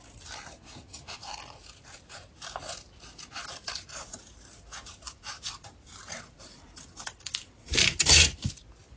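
Small craft scissors making many short snips in paper, fussy-cutting around a printed leaf image, with light paper handling. About seven and a half seconds in comes a louder, brief clatter as the scissors are set down on the table.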